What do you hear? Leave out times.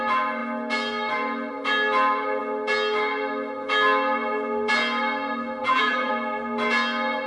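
Two historic church bells swinging and ringing together in a full peal, heard close up in their wooden bell frame.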